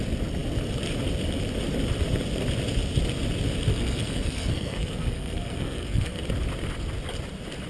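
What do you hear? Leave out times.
Mountain bike tyres rumbling over a rough dirt and gravel trail at speed, with the bike rattling over the bumps.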